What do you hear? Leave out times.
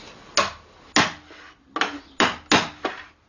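Hammer blows on a metal hoop driver, tapping a metal hoop down onto a small oak barrel: a few scattered taps.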